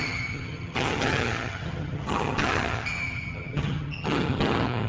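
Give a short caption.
Squash rally: the ball is struck by rackets and smacks off the court walls again and again, with short high squeaks of court shoes on the wooden floor between the hits.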